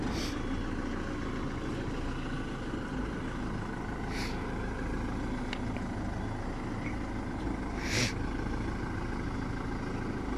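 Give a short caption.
Ford Transit van's engine running steadily as it reverses slowly.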